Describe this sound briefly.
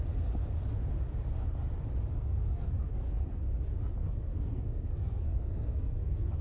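Wind buffeting the camera's microphone: a steady, loud low rumble with no letup.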